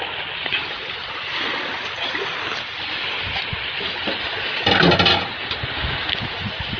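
Steady wash of shallow sea water and wind, with one short clatter about four and a half seconds in.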